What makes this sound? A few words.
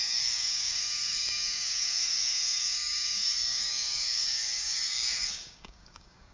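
tattoo machine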